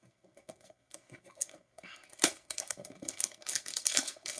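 Clear plastic wrap on a small cardboard blind box crinkling as it is handled in the fingers. The crinkling is faint ticks at first and becomes a dense run of crackles from about two seconds in.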